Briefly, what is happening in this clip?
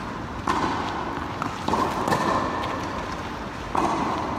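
Tennis rally.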